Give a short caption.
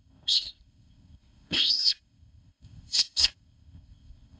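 Rail lure-call recording.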